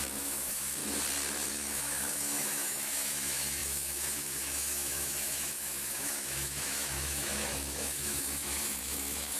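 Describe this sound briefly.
Pressure washer running steadily: a constant motor-and-pump drone under the hiss of its water jet spraying over a tractor's engine and chassis.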